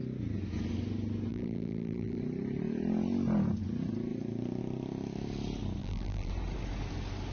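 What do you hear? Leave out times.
Scania K360iB coach's diesel engine running as the bus turns in and moves onto a petrol station forecourt, with other road traffic around it.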